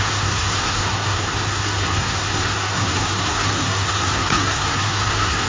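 Swordfish cubes in tomato sauce sizzling and bubbling in a frying pan, a steady hiss with a low steady hum underneath. There is one sharp click about three-quarters of the way through.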